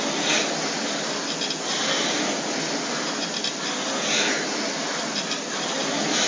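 Concept2 rowing machine's air-resistance flywheel whirring steadily, surging in a whoosh with each stroke about every two seconds.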